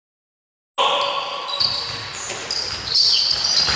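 Silence for about a second, then the sound of a handball drill on an indoor court: a handball bouncing on the hall floor, players' footsteps and short shoe squeaks coming and going.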